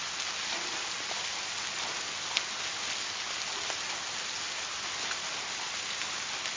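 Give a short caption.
Steady rain, an even hiss with scattered faint drop ticks and a few sharper ones.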